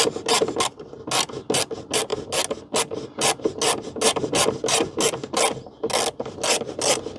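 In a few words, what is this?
ratchet wrench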